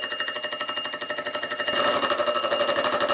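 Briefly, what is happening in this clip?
Milling machine running a disc gear cutter through a gear blank on a dividing head, cutting a tooth space: a steady high whine with fast rhythmic chattering.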